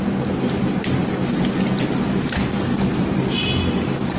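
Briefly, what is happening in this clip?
A hand squishing thick yogurt marinade into a whole raw chicken in a steel bowl: faint wet squelching with scattered small clicks, over a steady low hum.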